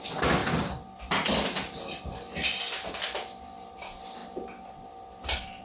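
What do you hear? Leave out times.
Irregular knocks, thumps and rustling as household items are picked up and moved during tidying, in scattered clusters with quiet gaps, over a faint steady hum.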